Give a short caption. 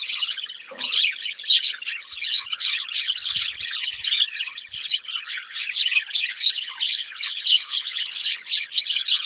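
Songbirds chirping and twittering without pause, many quick overlapping calls.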